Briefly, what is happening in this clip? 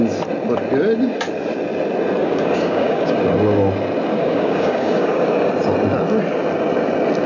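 White-gas backpacking stove burning at full flame with a steady, even rushing noise under a pan of frying onions, with a few light clicks and knocks scattered through it.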